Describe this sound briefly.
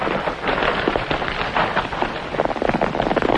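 Horses galloping: a dense clatter of hoofbeats mixed with the rumble of a stagecoach's wheels.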